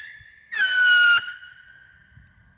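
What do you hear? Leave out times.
Small three-stage whistling rocket (Triller-Rakete) climbing on its silver whistle.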